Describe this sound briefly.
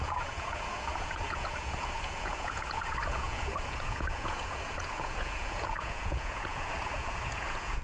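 Waterfall and stream water running loud and steady.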